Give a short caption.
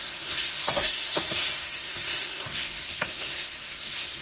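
Pak choy and red onion stir-frying in oil in a pan, sizzling steadily. A utensil clicks and taps against the pan at irregular intervals as the vegetables are stirred.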